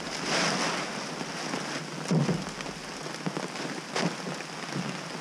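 Steady rain falling, with a tarp being rustled and pulled over kayaks on a trailer and a few sharp knocks, the loudest about two and a half seconds in.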